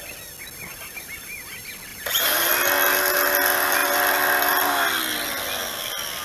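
Angle grinder switched on about two seconds in, its motor whining at a steady pitch for about three seconds, then switched off and spinning down with a falling whine.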